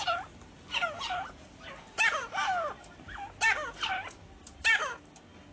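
Grey francolin calling in a loud series of repeated call notes that fall in pitch, in about five groups roughly a second apart.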